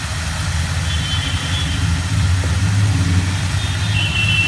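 Oil and spices sizzling in a kadai over a steady low droning hum, with a faint high thin tone about a second in and again near the end.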